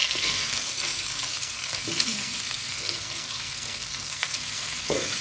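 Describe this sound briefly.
Marinated small whole rohu fish sizzling steadily in hot oil in a wok, with a metal spatula scraping and tapping against the pan now and then as the fish are moved and turned.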